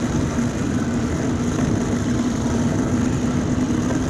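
Steady rush of wind and street traffic from a phone carried on a moving mountain bike, with a motor vehicle's engine humming at a steady pitch.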